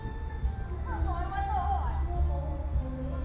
Community recreation center, Several women chatting and singing, Traffic Sound
Please turn up the volume a little
Binaural recordings, Sony PCM D100 + Soundman OKM II
Zhongshan District, Taipei City, Taiwan